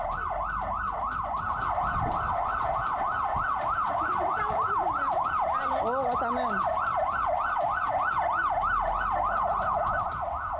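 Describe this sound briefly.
Emergency siren in a fast yelp.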